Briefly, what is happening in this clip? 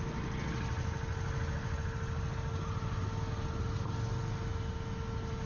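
KTM 250 motorcycle's single-cylinder engine running at a steady speed, its pitch holding even over a steady rush of noise.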